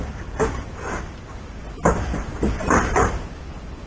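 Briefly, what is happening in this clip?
Aluminium extrusion rails clinking, knocking and scraping against each other and the CNC frame as they are handled and fitted by hand.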